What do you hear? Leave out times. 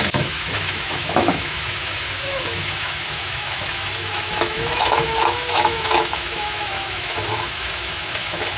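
Bok choy stir-frying in a nonstick wok: a black spatula scrapes and taps against the pan over a steady sizzle.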